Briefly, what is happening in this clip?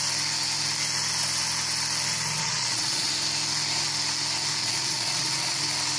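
Power tool fitted with a metal wire brush running steadily against a narrowboat's window frame, scouring off rust and flaky paint.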